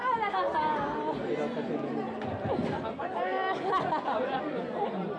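Chatter of several people talking at once in greeting, with higher, louder voices rising out of it about three to four seconds in.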